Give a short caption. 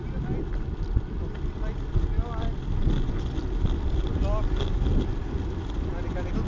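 Wind buffeting the microphone of a handlebar-mounted camera on a moving road bicycle: a steady low rumble.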